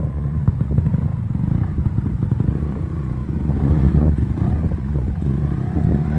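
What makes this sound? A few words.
motorcycle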